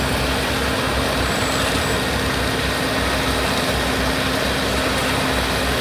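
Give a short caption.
Diesel engines of a dump truck and an asphalt paver running steadily together while paving, the truck tipping asphalt into the paver's hopper: an even, unbroken drone with no distinct knocks or changes.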